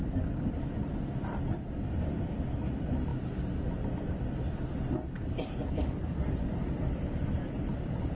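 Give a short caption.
Steady low rumble of a West Coast Express commuter train heard from inside a passenger coach as it runs along.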